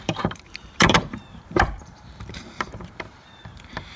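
A few sharp knocks and bangs of hard objects, the loudest near two seconds in, followed by faint handling noise.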